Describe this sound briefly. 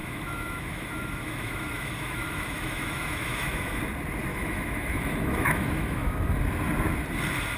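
Airflow rushing steadily over the microphone of a paraglider in flight, with a variometer's faint high beeps in a few short runs, the sign of the glider climbing in lift.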